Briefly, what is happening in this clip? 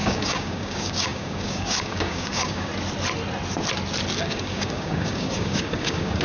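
Knife chopping pineapple.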